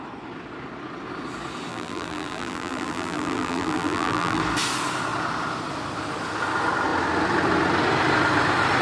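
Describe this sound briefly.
Heavy loaded logging truck's diesel engine running as it drives past, with tyre and road noise.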